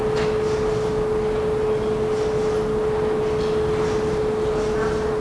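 A steady single-pitched hum sounds throughout, with a few faint, irregular clicks, typical of taps on an iPad's on-screen keyboard.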